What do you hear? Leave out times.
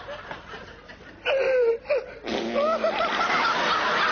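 People laughing. It dies down for a moment.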